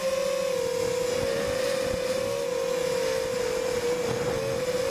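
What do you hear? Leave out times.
Sunnysky 2300 kV brushless motors on 3S spinning 5x3x3 three-blade props on an FPV quadcopter in flight: a loud, steady whine whose pitch wavers slightly with throttle.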